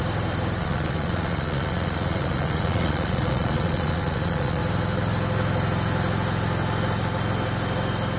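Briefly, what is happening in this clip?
Homemade bandsaw mill, built from golf cart parts, running steadily under load as its band blade cuts lengthwise through a cedar log: an even engine drone with blade and cutting noise, with no pauses.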